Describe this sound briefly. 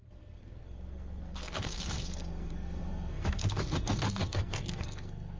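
Car tyre rolling over and crushing crunchy items.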